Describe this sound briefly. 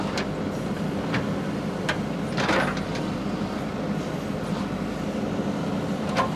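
JCB 3DX backhoe loader's diesel engine running steadily under load while the backhoe digs dry soil.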